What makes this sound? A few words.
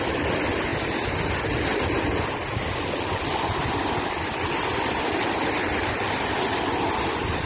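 wind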